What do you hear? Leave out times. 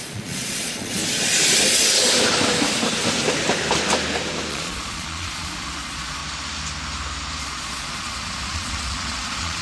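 Electric trains moving slowly through the station throat: an SNCF BB 9200 electric locomotive and an electric suburban multiple unit. There is a hiss and a run of wheel clatter over rail joints and points.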